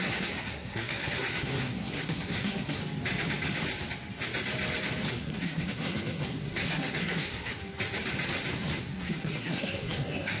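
Economy-class passenger coaches of a KAI local train rolling past close by: steel wheels on the rails give a loud, steady clattering rumble that swells and eases every few seconds as each coach goes by.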